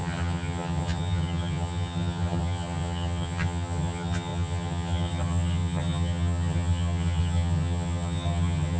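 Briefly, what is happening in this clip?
Rural field ambience: a steady high insect drone over a low steady rumble, with faint short chirps repeating now and then.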